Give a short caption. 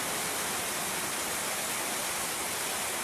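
Heavy rain pouring steadily through tree foliage: a continuous, even hiss with no thunder claps.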